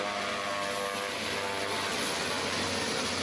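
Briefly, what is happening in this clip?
Twin-turboprop airplane's engines running loudly on the runway, a steady roar.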